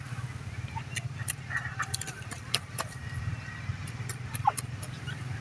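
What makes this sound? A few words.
dust-bathing bird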